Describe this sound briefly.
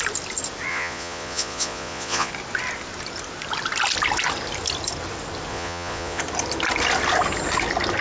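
Hands rubbing and swishing in a clay pot of water, with splashes and drips, in several separate bouts.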